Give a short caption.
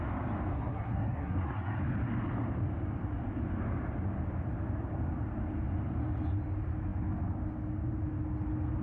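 Jet airliner engines spooling up to takeoff power.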